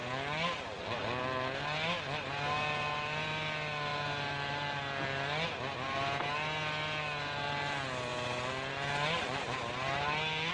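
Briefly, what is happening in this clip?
Homemade engine-driven circular sawmill ripping a log into boards. The engine runs loud and continuous, its pitch dipping and recovering again and again as the blade takes the load of the cut.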